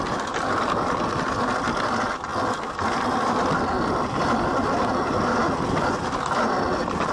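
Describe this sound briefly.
Electric dirt bike ridden over a rocky trail: a loud, continuous clatter of the bike's frame and parts rattling and its tyres crunching over stones and dry leaves, full of sharp knocks.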